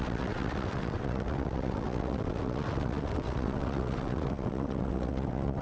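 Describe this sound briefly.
Heavy wind rush on the microphone over the Kawasaki Ninja ZX-10R's inline-four engine cruising at highway speed, its pitch drifting slowly up and down.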